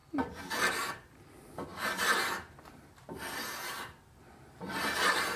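Stanley 6-inch block plane taking strokes along the edge of a laminated wooden paddle shaft, shaving off wood and epoxy glue line: four rasping cuts, each under a second, about a second and a half apart, the third one softer.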